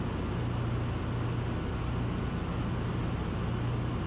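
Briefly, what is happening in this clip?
Tanker ship's engine-room machinery running: a loud, steady drone of diesel-driven machinery and pumps with a low hum that swells and fades in an even rhythm.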